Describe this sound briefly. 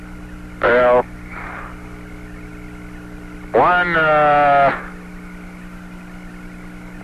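Apollo air-to-ground radio link: a steady hum and hiss on the line, carrying indistinct radio voices.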